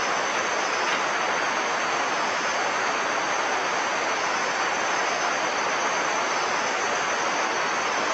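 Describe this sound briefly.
Rainforest insect chorus: a steady high-pitched trilling of many insects over a constant hiss.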